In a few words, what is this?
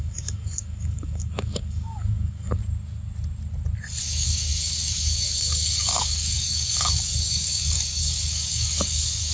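insects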